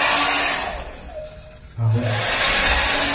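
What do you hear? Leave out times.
Havells hand-held hair dryer blowing a steady rush of air.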